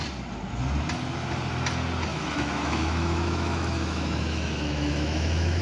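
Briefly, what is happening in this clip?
Diesel engine of a wheel loader running and revving up and down as it works.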